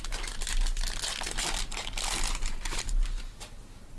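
Foil wrapper of a Panini Prizm soccer hobby pack being torn open and crinkled by hand, in a run of rustling bursts that are loudest around the middle.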